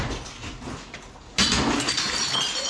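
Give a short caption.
Glass bottles being smashed with a sledgehammer and a bat: about six hard blows, each with glass shattering and shards tinkling down.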